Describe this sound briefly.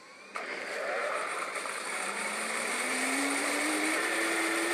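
Vacuum cleaner motor with a CD bolted to its shaft spinning up on a variac. It starts faint with a rising whine, turns suddenly loud with a rush of air, and its pitch climbs slowly as the speed rises.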